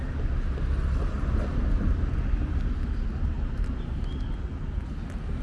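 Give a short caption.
Street ambience: a steady rumble of road traffic with cars passing, with no single sound standing out.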